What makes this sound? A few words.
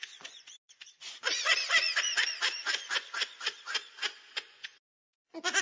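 laughter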